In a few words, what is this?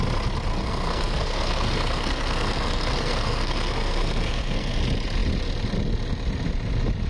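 truck engine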